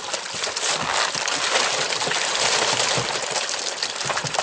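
Water gushing out of a tipped plastic barrel onto a wet tarpaulin, with live young carp flapping and splashing as they slide down it into the water.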